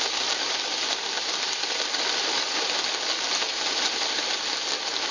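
Steady rain falling on garden trees and grass, an even hiss.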